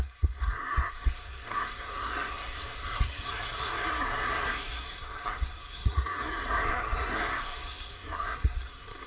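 50cc two-stroke youth motocross bike engine revving hard and backing off over and over, its pitch climbing and dropping every second or two, with wind rush and low thumps from the ride on the onboard microphone.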